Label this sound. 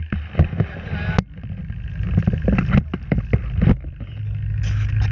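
fish splashing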